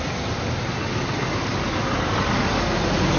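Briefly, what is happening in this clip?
Busy city street traffic: motor scooters and cars running past, with several short horn toots.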